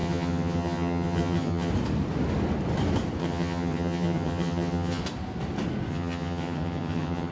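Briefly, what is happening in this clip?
R160B subway train (Kawasaki cars, Siemens propulsion) pulling out of the station.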